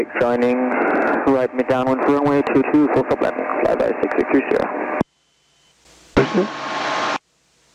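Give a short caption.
Speech heard through an aircraft's headset intercom and radio, in five bursts that each cut off abruptly into dead silence.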